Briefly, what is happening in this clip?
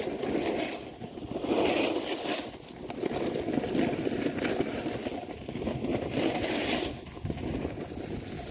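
Snowboard base and edges scraping and carving over packed snow, the rasp swelling and fading with each turn, mixed with wind rushing over the microphone.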